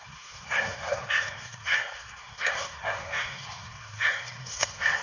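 A dog trapped in a flooded drain hole yelps in distress, a run of about eight short, high cries in quick succession.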